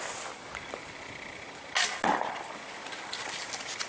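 Oregon ash bow with a rawhide bowstring loosing an arrow: two sharp snaps about a quarter second apart, about two seconds in, the second the louder.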